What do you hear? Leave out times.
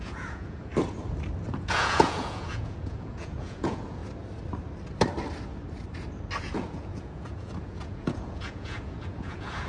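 Tennis rally.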